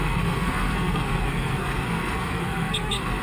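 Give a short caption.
TVS Apache RTR 180's single-cylinder four-stroke engine running steadily at cruising speed, mixed with wind rushing over the camera microphone.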